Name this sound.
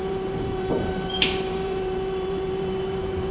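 lathe turret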